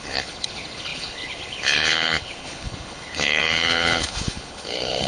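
Cow mooing three times in short calls, the last beginning near the end. This is a newly calved cow lowing to her newborn calf.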